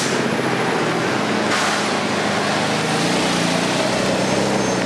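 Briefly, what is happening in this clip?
Street traffic: car engines running and tyres rolling as cars pass close by.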